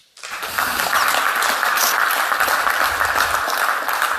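Audience applauding, a dense steady clapping that starts about half a second in and begins to fade near the end.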